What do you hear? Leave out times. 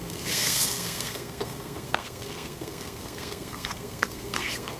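Eating at close range: a fork clicking and scraping in a bowl of food.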